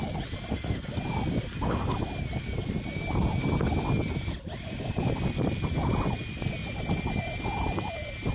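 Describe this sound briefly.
Electric drive motors and gearboxes of a radio-controlled Bruder Cat D5 model bulldozer whining steadily, the pitch wavering as it drives and pushes dirt with its blade. Irregular low rumbling sits underneath.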